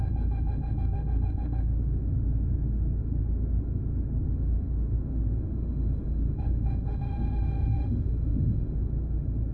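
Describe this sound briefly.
Steady low rumble of a car's engine and road noise heard from inside the cabin.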